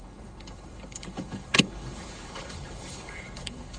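Car interior noise: the steady low hum of the car's engine and road, with a few light clicks and one sharper click about one and a half seconds in.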